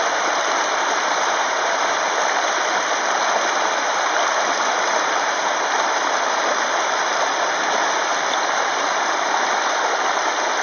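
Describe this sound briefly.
Shallow rocky creek rushing over boulders in small rapids and riffles: a steady, even rush of flowing water.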